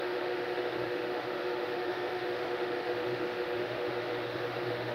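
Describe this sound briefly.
Steady background hum of room noise: a few constant low tones over an even hiss, with no distinct events.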